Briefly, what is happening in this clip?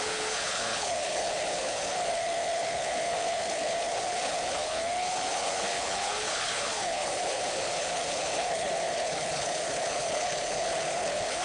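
Toyan FS-L400 inline four-cylinder four-stroke nitro model engine running loud at a fast idle, revved up and back down several times by hand on the throttle.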